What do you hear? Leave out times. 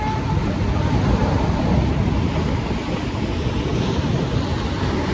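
Ocean surf and churning water at a river mouth: a steady rush, with wind on the microphone.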